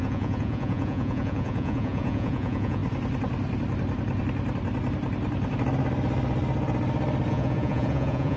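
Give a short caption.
Side-by-side UTV engines running steadily at low speed through a muddy, water-filled trail.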